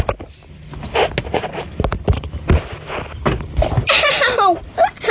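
Scattered sharp knocks and bumps over a low rumble, with a high-pitched voice calling out about four seconds in and again near the end.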